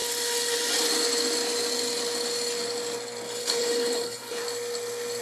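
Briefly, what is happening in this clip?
PURE juicer's electric grinder running with a steady hum while whole spices (cinnamon sticks, star anise, cardamom, pepper and cloves) are forced through it, crunching and grinding.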